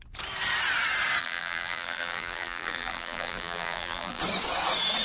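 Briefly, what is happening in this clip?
Power drill driving an ice auger, boring a hole through lake ice.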